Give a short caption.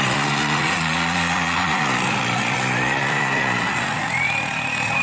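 Swaraj 855 tractor's three-cylinder diesel engine revving hard under load.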